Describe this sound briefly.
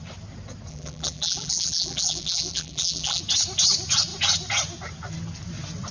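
Baby macaque screaming.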